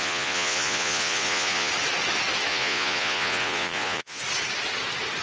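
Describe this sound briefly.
Batter-coated stuffed spiny gourds (kakrol) deep-frying in hot oil in a kadai.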